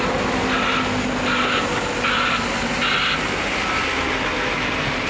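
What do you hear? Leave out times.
Diesel engines of heavy earthmoving machines, a Liebherr 922 rail wheeled excavator and a Caterpillar 924H wheel loader, running steadily.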